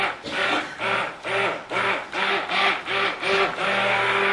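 Handheld immersion (stick) blender mixing soap batter in a large stainless steel pot. It is switched on and off in quick pulses, about three a second, each revving up and dropping, then held on steadily from about three and a half seconds in.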